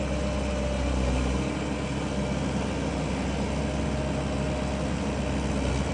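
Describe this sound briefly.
Gehl SL 5640 tracked skid steer loader working, its diesel engine running steadily under load while it pushes dirt.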